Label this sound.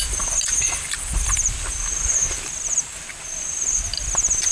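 insect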